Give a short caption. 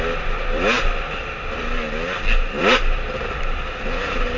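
Off-road dirt bike engine running hard, its pitch rising and falling as the throttle opens and closes, with wind rumbling on the microphone. A few sharp knocks and clatters come from the bike over the rough trail.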